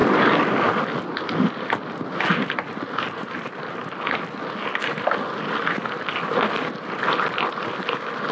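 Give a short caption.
Bicycle rolling fast downhill on a dirt and gravel road, with wind rushing over the helmet-camera microphone. Frequent small clicks and crackles come from the tyres on the loose surface and from the bike rattling over it.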